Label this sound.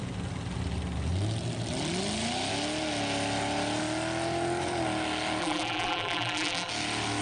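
mud truck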